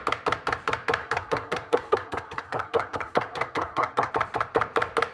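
Handheld blade meat tenderizer punched rapidly and evenly into a mule deer steak on a wooden cutting board, about six sharp strokes a second.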